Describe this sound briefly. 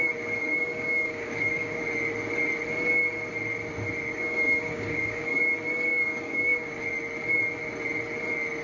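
Arno 600 W planetary stand mixer running at a steady speed, its motor giving a high, even whine as the flat beater churns cooked potatoes into mash.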